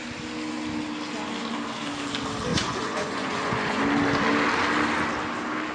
Soundscapes > Urban
7 févr., 10.31 voiture qui passe
cars passing by